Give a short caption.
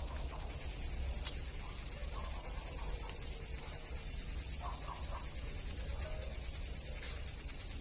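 Crickets chirping: a dense, fast-pulsing, high-pitched trill that goes on steadily without a break.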